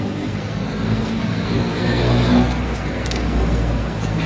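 Vehicle engine running, swelling louder about one and a half seconds in and easing off near the end.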